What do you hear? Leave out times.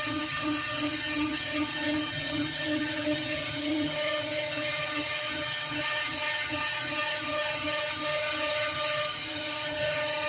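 CNC router spindle running steadily as its bit carves a teak door panel. It makes a steady whine over the hiss of the cut.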